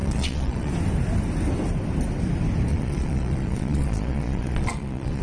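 Wind buffeting the microphone: a steady low rumble, with a couple of faint clicks about half a second and four and a half seconds in.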